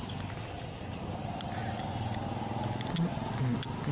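A motor running steadily with a low, even hum. A few sharp clicks come late on, along with short low blips near the end.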